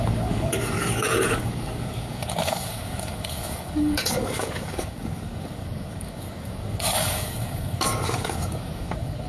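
A metal spoon scooping figs from a stainless-steel bowl and dropping them into a pot of boiling water: a handful of separate clinks of spoon on metal and soft splashes, one longer splash about six and a half seconds in.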